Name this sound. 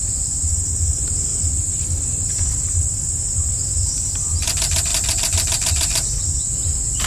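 insects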